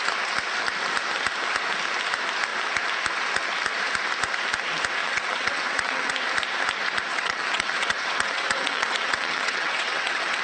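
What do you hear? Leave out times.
Audience applauding steadily and at length, a dense, even sound of many hands clapping.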